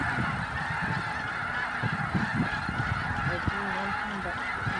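A huge flock of snow geese calling all at once: countless overlapping honks blending into a steady, unbroken din.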